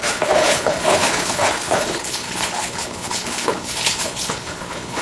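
Light clicks and rustling of packaging and small items being handled during unboxing, with a faint steady hum underneath.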